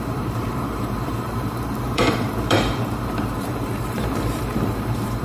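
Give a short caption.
Minced red meat frying in a pot with a low, steady sizzle.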